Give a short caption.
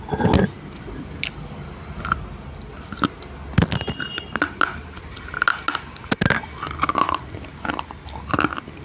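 Slate pencils bitten and chewed close to the microphone.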